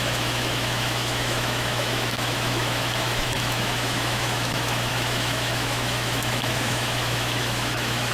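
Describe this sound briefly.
Underwater ambient from a hydrophone: a steady hiss over a low hum, with scattered faint clicks and crackles.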